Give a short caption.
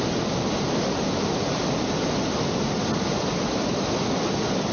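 Steady rushing of a waterfall, mixed with wind on the microphone, at an even level throughout.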